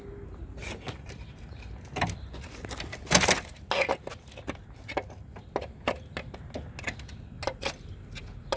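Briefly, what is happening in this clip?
Metal pick scraping and clicking against a push-in plastic retaining clip on the back of a grille emblem, many irregular sharp clicks over a low rumble.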